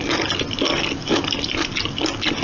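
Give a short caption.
Close-miked chewing of crunchy food, likely yellow pickled radish (danmuji).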